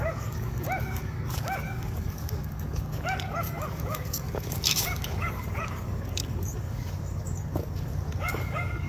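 A dog giving short, high, whining yips over and over, irregularly spaced, while it plays with another dog. A few sharp clicks are heard, the loudest about halfway through.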